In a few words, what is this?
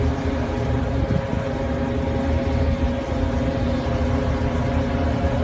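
diesel engine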